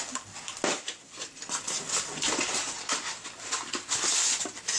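Small cardboard product box being opened and handled, with packaging rustling and crinkling, a sharp snap about a second in, and a louder rustle near the end.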